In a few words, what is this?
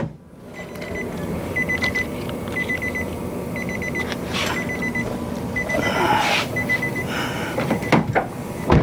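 car warning chime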